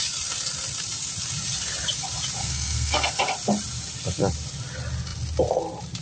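Steaks sizzling on a charcoal grill grate, a steady hiss. A few short scrapes and clicks come about halfway through as a knife cuts into a steak on the grate.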